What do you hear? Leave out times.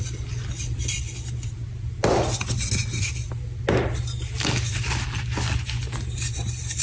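Blocks of gym chalk being crushed in bare hands, with sharp cracks and snaps at irregular intervals as pieces break apart.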